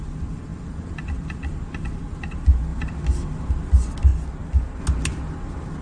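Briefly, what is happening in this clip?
Computer mouse clicking now and then, with several soft low thumps over a steady low hum.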